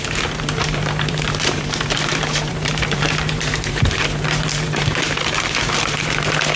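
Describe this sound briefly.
Paper crinkling and rustling in irregular little crackles as a sheet of origami paper is folded and creased by hand.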